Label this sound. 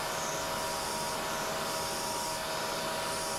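milling machine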